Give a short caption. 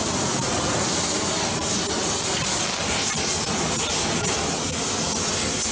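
Gas torch flame hissing steadily as it heats steel horseshoes.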